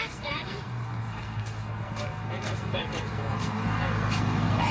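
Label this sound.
child voice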